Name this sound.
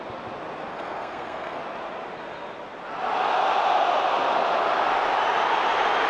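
crowd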